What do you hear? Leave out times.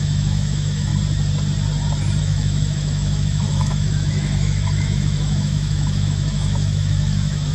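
Steady outdoor background sound: a constant low hum under an even high-pitched drone.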